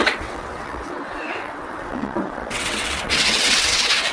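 Sandpaper rubbed by hand along a wooden slat: a soft click near the start, then from past halfway a loud, steady, scratchy rubbing.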